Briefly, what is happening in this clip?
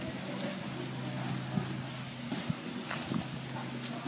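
Footsteps and phone handling noise as someone walks quickly over a stone path and onto grass.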